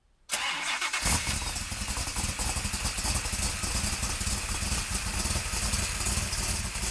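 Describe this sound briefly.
Roush 402R V8 with side-exit exhaust pipes, running steadily at low revs.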